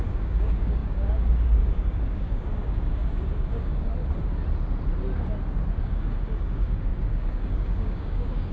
Funchal, Marina - morning seagulls
fair-sized flock of seagulls occupying the roof of the building across the harbor. waves splashing on big chunks of concrete. three guys finishing their Friday party, coming to sit at the end of the pier, drinking beer and talking vigorously.